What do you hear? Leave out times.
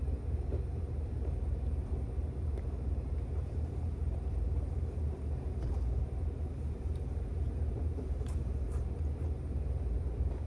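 Steady low background rumble, like ventilation or room noise in a restaurant, with a few faint clicks scattered through it.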